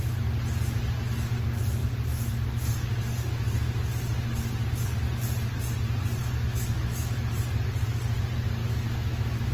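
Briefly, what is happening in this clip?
Straight razor scraping through lathered stubble in short, faint strokes, over a steady low hum.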